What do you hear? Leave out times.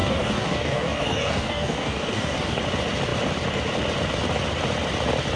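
A Dominar 400's single-cylinder engine running steadily at highway cruising speed, about 145 km/h, under heavy wind rush on the microphone.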